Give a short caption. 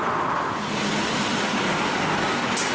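City street traffic.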